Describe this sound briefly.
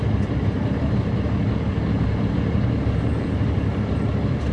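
A 2009 NABI 40-SFW city bus with a Caterpillar C13 ACERT diesel and a ZF Ecomat automatic transmission, slowing down.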